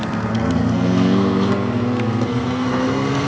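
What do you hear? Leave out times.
Opel Corsa B competition car's engine revving hard, its pitch climbing through each gear and dropping at each shift or lift off the throttle.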